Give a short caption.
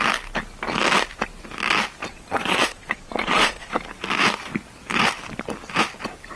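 A child chewing crunchy food close to the microphone.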